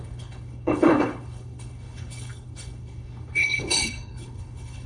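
Tableware clinking: a dull knock about a second in, then a brighter, ringing clink of dishes and utensils near four seconds in.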